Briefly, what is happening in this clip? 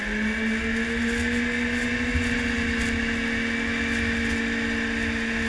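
Yamaha snowmobile engine running under throttle while riding.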